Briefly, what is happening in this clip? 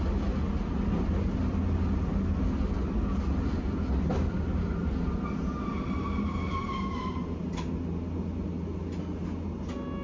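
Hankai Tramway streetcar running, heard from inside the car: a steady low rumble of motors and wheels on the rails.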